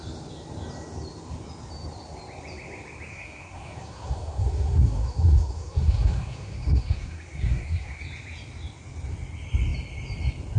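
Birds calling at dawn: a trilled call about two seconds in and a longer one from about six to ten seconds, with scattered high chirps. Low gusty rumbles of wind on the microphone come and go through the second half, the strongest about seven seconds in.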